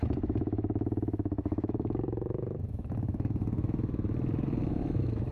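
Small motorcycle engine pulling away on a rough dirt road: the revs climb for about three seconds, drop sharply as it shifts up a gear, then run steady.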